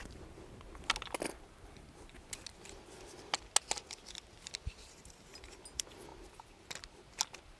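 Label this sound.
hand tools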